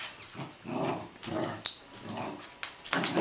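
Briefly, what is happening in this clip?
Corgi growling in play while whirling with a toy, short growls repeated over and over, with scattered clicks among them.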